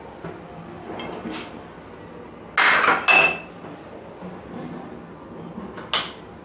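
Two sharp clinks of hard kitchenware about half a second apart, each with a short bright ring, and a fainter knock about three seconds later.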